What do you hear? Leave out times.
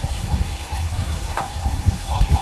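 Wildlife field sound: small birds chirping over a low rumble of wind.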